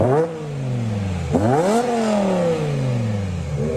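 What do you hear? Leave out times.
Car engine revved in several sharp blips, each rise in pitch falling back quickly.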